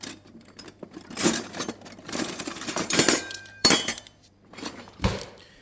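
Kitchen utensils clinking and scraping against dishes as fried potato pancakes are handled and set on kitchen paper to drain. There is a sharp metallic clank with a brief ring about four seconds in, and a dull knock about a second after that.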